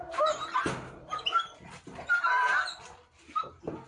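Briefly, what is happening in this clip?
A dog whimpering and yelping, with some barks, in short irregular calls throughout, mixed with people's voices.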